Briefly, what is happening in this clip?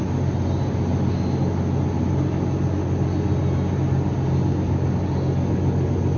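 Diesel engines of a landing craft (LCT) cargo vessel running steadily under way, a loud, even low drone.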